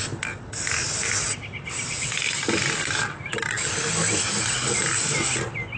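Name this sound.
spray can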